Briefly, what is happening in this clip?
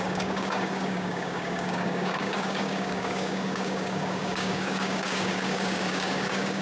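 Kubota M8200 tractor's diesel engine running steadily as it powers the winch pulling the hung-up tree down.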